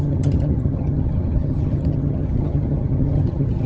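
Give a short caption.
Steady low hum of a parked car running, heard inside the cabin, with a few faint clicks and rustles as a wrapped sandwich is handled.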